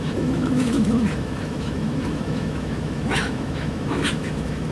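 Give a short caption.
A Pomeranian and a Papillon play-fighting: panting and low wavering growls, with a few short sharp sounds.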